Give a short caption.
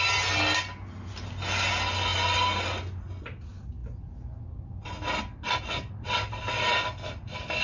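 Hydraulic floor jack being pumped to lift a car: two long strokes of the handle.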